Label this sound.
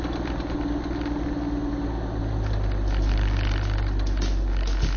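SUV engine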